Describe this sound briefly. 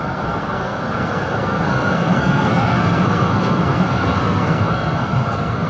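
A tram passing close by on street tracks.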